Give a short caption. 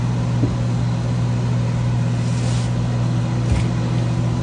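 Powerful electric fan running with a steady low hum.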